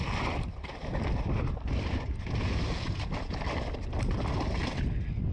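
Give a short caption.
Mountain bike descending a rough, wet trail at speed: wind rushing over the helmet-mounted camera's microphone, tyre roar on the ground, and frequent rattles and knocks from the bike over bumps and rocks.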